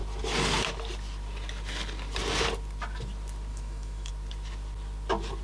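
Two short rubbing, brushing sounds of hands handling the CD player's metal case on the work mat, the first ending in a light click, over a steady low hum. Near the end come two small taps as a screwdriver is brought to a case screw.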